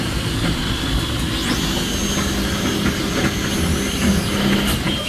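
Steady mechanical hum with faint whining tones from a running delta 3D printer's cooling fan and stepper motors.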